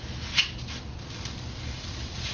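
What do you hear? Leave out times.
Foam block being slid and rubbed across the table of a hot-wire foam cutter as it is pushed through the wire, giving a rough scraping, squeaky rustle over a steady low hum.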